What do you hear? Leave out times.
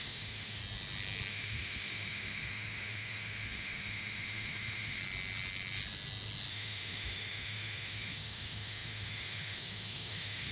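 Electric tattoo machine buzzing steadily while it works ink into skin. Its drone dips briefly.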